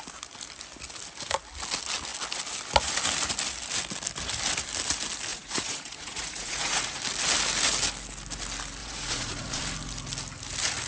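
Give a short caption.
Plastic bags and cardboard packaging crinkling and rustling as they are handled and opened, with a few knocks along the way.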